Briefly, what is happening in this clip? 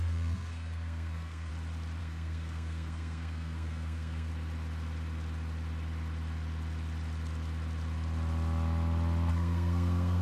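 Exhaust note of a Corsa's C20XE 2.0-litre 16-valve four-cylinder engine while driving.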